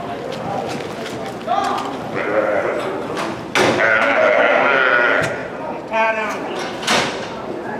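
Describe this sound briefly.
A roped calf bleating while it is thrown and tied, mixed with people shouting, and a few sharp knocks.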